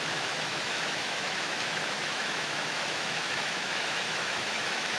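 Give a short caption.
Ornamental pond fountains spraying jets of water that fall back onto the pond surface: a steady, even rush of splashing water.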